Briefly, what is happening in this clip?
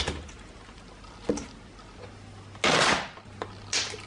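A high-heeled shoe crushing things on a tile floor. Thin plastic cups crack and crumple.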